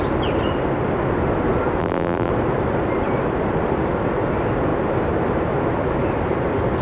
Aussenaufnahme. Lautes Rauschen der Trisanna; Vogelstimmen
Kappl, Austria